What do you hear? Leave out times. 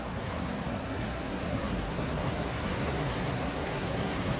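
Steady rushing of water from the Great Falls of the Passaic River, a continuous even noise with no breaks.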